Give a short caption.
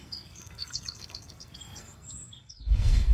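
Small birds singing with many short, high chirps and trills.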